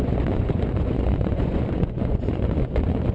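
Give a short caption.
BMW Z4 M Coupe's inline-six engine running hard on track, heard from inside the cabin under a heavy roar of road and wind noise, its pitch rising and falling with throttle and gear changes.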